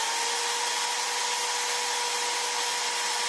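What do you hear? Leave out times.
iBell 280 W corded electric screwdriver-drill with a 4 mm metal bit drilling through thin sheet metal.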